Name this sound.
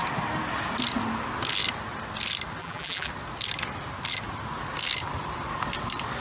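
ratchet wrench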